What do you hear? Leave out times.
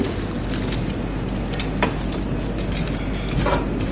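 Cooking at a street food stall: a steady sizzling hiss with a few light clicks and taps of utensils or pans scattered through it.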